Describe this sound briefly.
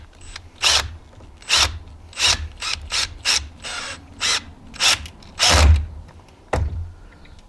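Wooden panel and frame knocking and scraping against each other as they are fitted together by hand: about ten short strokes.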